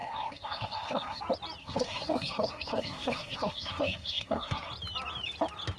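Mother hen clucking in a quick run of short low clucks, about three a second, as she pecks at feed: the food call a hen uses to teach her chicks to eat. Newly hatched chicks peep high and fast throughout.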